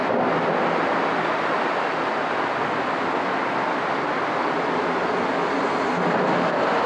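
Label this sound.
background noise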